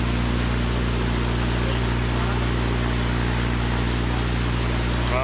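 Steady low drone of a small motorboat's engine towing a raft, with a constant hiss of water and air. Near the end a person's voice calls out briefly in a wavering tone.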